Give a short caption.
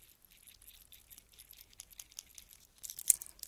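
Close-miked tapping and handling of a metal wristwatch and its steel link bracelet: irregular sharp clicks and light metallic clinks. They come thickly in two spells with a sparser stretch between.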